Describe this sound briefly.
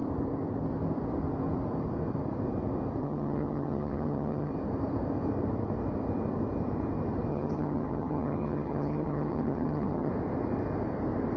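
Downtown city ambience: a steady low rumble of distant traffic with a faint constant hum running through it.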